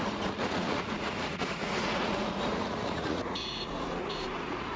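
Road traffic passing close by, a steady rush of tyres and engines. About three and a half seconds in, a few short high-pitched tones sound.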